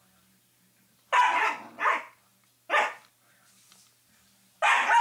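Belgian Malinois puppy barking at a cat, a handful of short, loud barks in separate bursts with pauses between.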